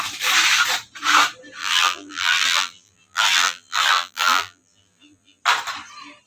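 Hand sanding of a plywood cabinet panel with sandpaper: short rasping back-and-forth strokes, about two a second, then a pause and one last stroke near the end.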